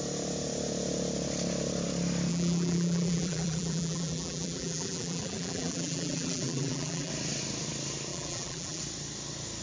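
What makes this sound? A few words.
vehicle engine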